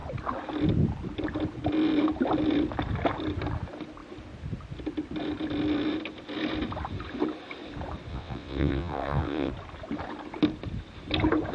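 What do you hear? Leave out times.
Paddling a canoe: repeated paddle strokes splashing in the water.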